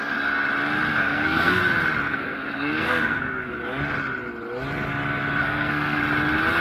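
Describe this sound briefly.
Ski-Doo Formula Z snowmobile's two-stroke engine running through deep powder, its pitch rising and falling again and again as the throttle is worked, over a steady high whine.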